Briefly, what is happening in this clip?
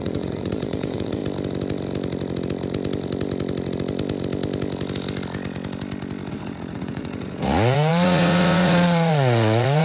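Chainsaw engine idling.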